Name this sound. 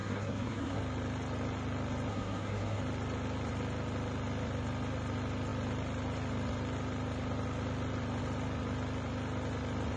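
lawn mower engine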